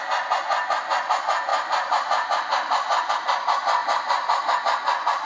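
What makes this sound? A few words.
model train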